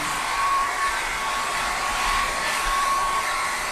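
Handheld hair dryer running steadily: a constant rush of air with a thin, steady whine.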